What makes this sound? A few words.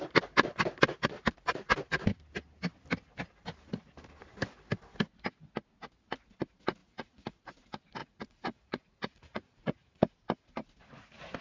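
hoe digging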